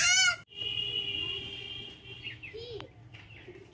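A goat bleats once, short and loud, at the very start, with a wavering, arching pitch. A steady high tone follows for about a second and a half, with a fainter call and a click near the three-second mark.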